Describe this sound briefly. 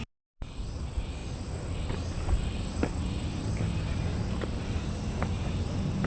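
Insects droning steadily in a high, continuous tone, with faint footsteps on the trail.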